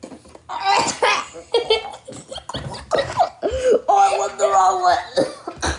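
Children laughing in repeated bursts, mixed with bits of talk, starting about a second in.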